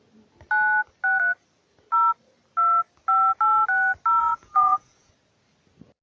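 Phone keypad touch tones (DTMF) from an Android dialer: ten short two-pitch beeps in quick, slightly uneven succession as a ten-digit phone number is keyed in.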